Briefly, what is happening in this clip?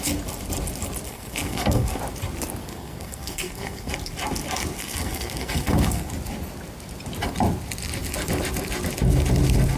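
Kitchen knife working on a wooden cutting board while the skin is cut away from a sea bream fillet: sparse soft knocks and scrapes.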